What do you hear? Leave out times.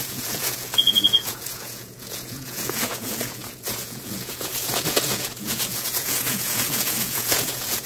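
Plastic bag crinkling faintly as it is handled.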